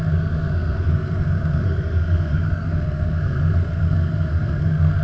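Steady low rumble inside an Airbus A330-200 flight deck on short final approach: airflow and engine noise heard from the cockpit.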